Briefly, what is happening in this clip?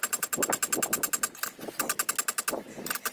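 Hand hammer striking a hot railroad-spike blade on a length of railway track used as an anvil: rapid ringing blows in two long runs.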